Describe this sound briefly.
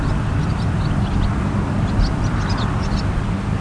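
Wind rumbling on the microphone over a steady low hum from a passing ferry.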